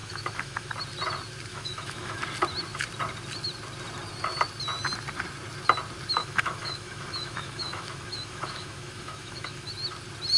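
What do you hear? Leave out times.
Birds chirping over and over in short high calls.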